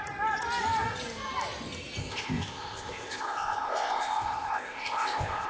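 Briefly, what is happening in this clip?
Basketball game on a hardwood gym court: the ball is dribbled in repeated bounces, shoes squeak in short bursts and voices call out across the echoing gym.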